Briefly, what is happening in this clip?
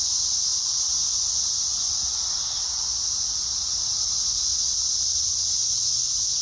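A dense chorus of Brood X periodical cicadas.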